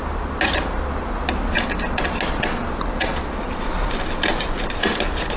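Small screwdriver working the screws of a motherboard's M.2 SSD heatsink: a scatter of light, sharp metal clicks and ticks at uneven intervals as the screws are backed out.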